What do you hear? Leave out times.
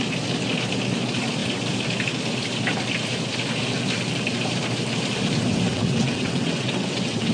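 Heavy rain pouring steadily with a fine patter.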